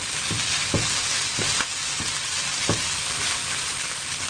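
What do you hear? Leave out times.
Shredded chicken frying in butter in a nonstick frying pan, sizzling as it is stirred and scraped with a wooden spoon, with short knocks of the spoon against the pan.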